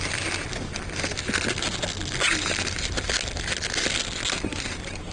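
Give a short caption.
Clear plastic shrink wrap being torn and crinkled off a small cardboard product box by hand, with sharp crackles.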